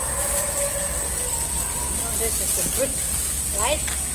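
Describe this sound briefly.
Outdoor ambience.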